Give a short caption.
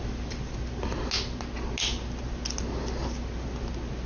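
Plastic Lego bricks clicking as they are handled and pressed together: irregular small clicks.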